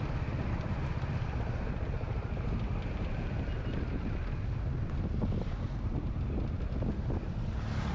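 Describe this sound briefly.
Steady low rumble of a moving vehicle, with wind buffeting the microphone.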